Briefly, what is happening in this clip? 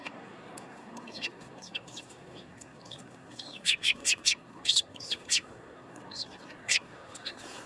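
Eurasian tree sparrows giving short, sharp chirps, scattered singly and in pairs.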